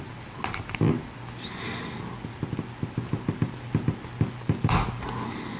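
Small flat screwdriver prying a 3D-printed plastic actuator into its mounting holes: a run of faint clicks and scrapes of plastic, then a sharp snap about five seconds in as the actuator's nub pops into place.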